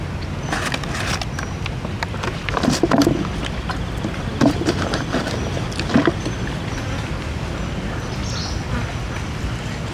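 Dry rice paper wrappers handled by hand: a few brittle crackles and taps in short clusters, the loudest about three seconds in. Faint bird chirps in the background.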